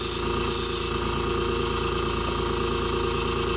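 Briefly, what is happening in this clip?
Airbrush spraying paint.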